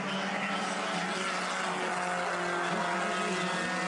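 Stock car engines running hard as two race cars pass by on the oval, a loud steady drone whose pitch shifts slightly.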